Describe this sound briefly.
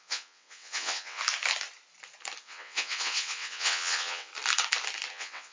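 Small clear plastic packaging bags crinkling and rustling in irregular bursts as they are handled and filled one by one.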